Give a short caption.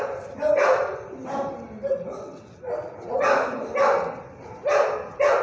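Dogs barking repeatedly.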